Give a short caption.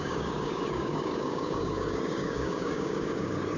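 Radio-controlled model dump truck driving on a dirt track, its motor running steadily.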